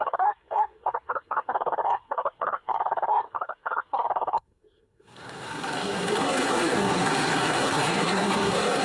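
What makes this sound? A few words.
motorcycle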